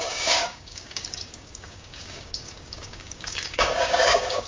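Gloved hands handling a raw ground-beef meatloaf mixture in a glass bowl over a metal loaf pan: soft, wet squishing and rustling, with a louder burst of handling noise near the end.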